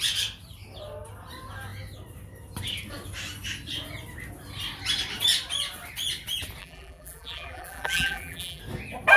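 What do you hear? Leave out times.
Chickens in an aviary clucking and calling, with wing flapping.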